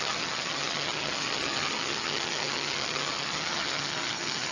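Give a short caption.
Jet aircraft engines running: a steady, even rushing noise with no breaks.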